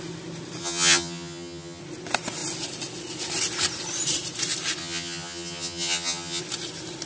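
Baseball cards being slid and flipped over one another by hand: soft scratchy card-on-card rustles, one louder swipe a little over half a second in, then a run of quick light scrapes through the second half.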